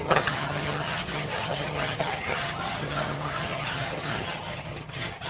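Handheld whiteboard eraser wiping marker writing off a whiteboard: a continuous scrubbing rub as it is swept back and forth over the board.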